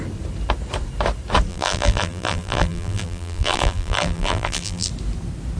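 Irregular light clicks and taps of a small screwdriver and loose metal screws against the plastic underside of a Lenovo ThinkPad X230 laptop as its bottom screws are taken out. The clicks bunch together about two seconds in and again about four seconds in.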